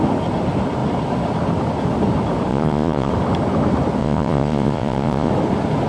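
Steady low rumble of an inland motor freighter passing on the river.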